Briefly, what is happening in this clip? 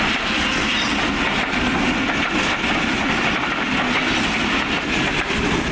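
Diesel locomotive of an express passenger train approaching with a low engine drone that grows louder.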